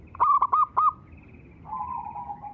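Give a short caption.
A group of local zebra doves (perkutut) cooing, recorded as a lure to set other perkutut singing. Short staccato coo phrases are heard throughout, with overlapping calls at slightly different pitches.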